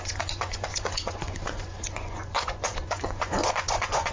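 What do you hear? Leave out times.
Mouth sounds of eating chili-oil enoki mushrooms: fast wet chewing, smacking and slurping, heard as a dense stream of quick clicks.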